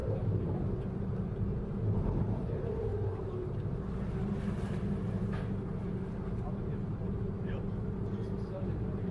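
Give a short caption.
Twin Cummins diesel engines of a Meridian 441 with Zeus pod drives running at low speed while backing stern-in to a dock, a steady low hum.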